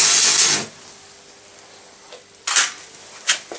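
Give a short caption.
Electric arc welding.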